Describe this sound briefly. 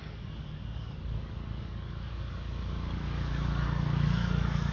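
A motor vehicle passing on the nearby road.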